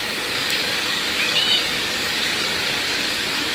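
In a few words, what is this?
ambience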